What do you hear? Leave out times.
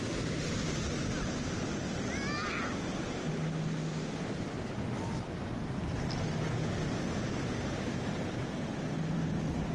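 Steady surf washing on a beach, mixed with wind rushing over the microphone.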